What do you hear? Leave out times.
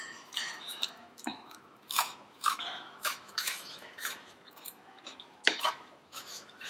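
People chewing and biting while eating momo dumplings and noodles: a string of short, irregular mouth clicks and smacks.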